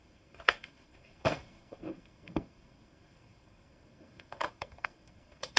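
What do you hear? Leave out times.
Minolta Freedom Action Zoom 35mm point-and-shoot being loaded with film: scattered plastic clicks, snaps and taps as the camera and film are handled.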